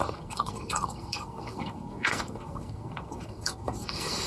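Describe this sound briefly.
A person chewing a mouthful of pad thai noodles, heard close up through a clip-on microphone: soft wet mouth smacks and clicks.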